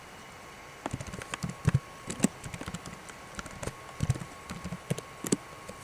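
Typing on a computer keyboard: a run of irregular keystrokes that starts about a second in and stops about a second before the end.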